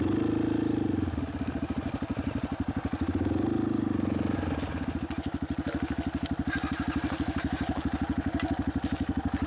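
Off-road vehicle engine running at low revs with an even throb, picking up briefly about half a second in and again around four seconds in. Stones and gravel crackle under the tyres as it drives slowly over the rough dirt track.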